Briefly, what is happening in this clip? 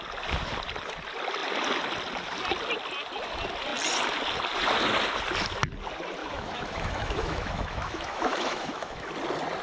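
Fast river current rushing and splashing at the water's edge, with uneven wind rumble on the microphone.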